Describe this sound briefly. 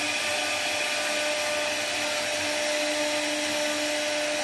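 CNC router spindle carving a relief pattern into a wooden door panel: a steady whine over the continuous hiss of the bit cutting wood.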